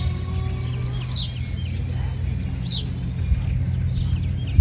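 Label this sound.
livestock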